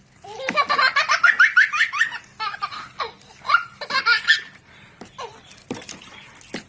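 Toddler belly-laughing: a fast run of loud laugh syllables about half a second in, a few more bursts of laughter up to about four and a half seconds in, then only scattered soft clicks.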